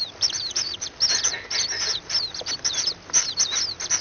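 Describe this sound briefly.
Common kingfisher calls.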